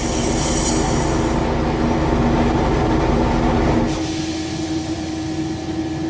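Home-built CNC router moving after an automatic tool change, with the tool rack sliding back: a steady machine whir with a hum that cuts off about three and a half seconds in, leaving a quieter steady tone.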